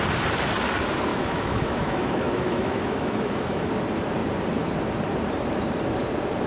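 Outdoor background hiss with faint, high-pitched insect chirring, and a brief rush of noise in the first second.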